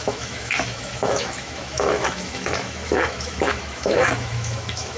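Chopped onion and green chillies frying in hot oil in an aluminium pot: a faint sizzle with irregular crackles and pops, about two a second.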